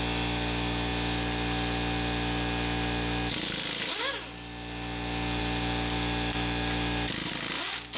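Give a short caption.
Air compressor running steadily, broken by several short bursts of a pneumatic impact wrench rattling head bolts loose on a Jeep CJ5 engine's cylinder head. The compressor dips briefly after each burst.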